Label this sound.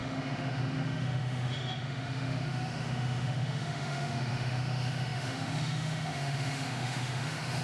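diesel locomotive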